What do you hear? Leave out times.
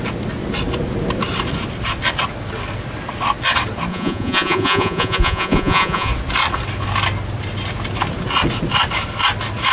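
Craft knife cutting and scraping through the old paper cone and dust cap of a Bose 301 Series II woofer.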